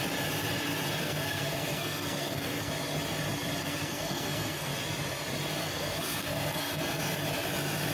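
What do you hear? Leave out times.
Russell Hobbs electric hand mixer running at a steady speed, its beaters whipping double cream in a bowl.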